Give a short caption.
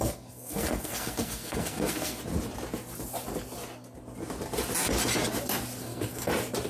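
Cardboard box being handled and opened, its top flap pulled and rustling, with a series of sharp knocks and scrapes.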